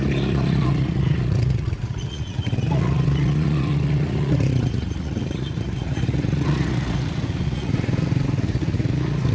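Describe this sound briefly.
Busy street traffic.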